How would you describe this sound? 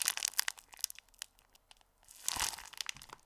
Bones crunch human bone 3
the sound of someone's bones getting chrunch
bone, crunch, gore